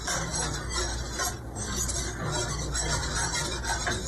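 A whisk stirring a milk mixture in a saucepan, faintly scraping and ticking against the pan, with a few sharper clicks.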